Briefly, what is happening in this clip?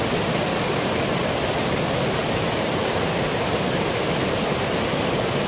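Steady rush of a rocky river's rapids and small falls, an even roar of water.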